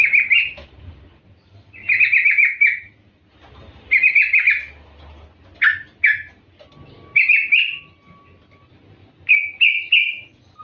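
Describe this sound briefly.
Female yellow-vented bulbul calling to a male.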